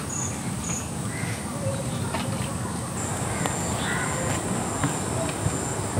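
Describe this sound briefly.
Rural outdoor ambience.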